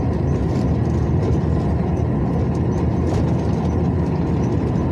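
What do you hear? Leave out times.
Steady engine and road noise of a car driving along a highway, unchanging throughout.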